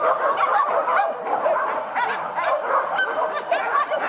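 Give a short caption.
A pack of hunting dogs barking and yelping without a break, many voices overlapping, as they chase a wild boar.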